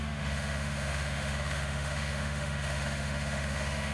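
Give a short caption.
Bobcat S175 skid-steer loader's diesel engine running steadily as the machine drives about.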